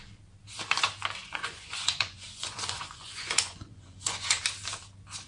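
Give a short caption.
Paper pages of a handmade junk journal being turned and a flip-out page unfolded.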